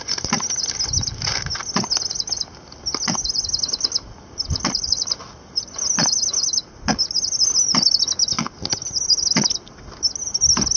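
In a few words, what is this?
weka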